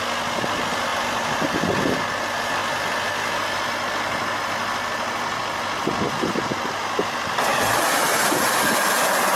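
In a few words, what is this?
combine harvester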